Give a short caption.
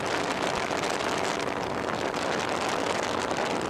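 Fox V4 ultralight aircraft in flight, its engine running steadily under heavy wind rush on the microphone.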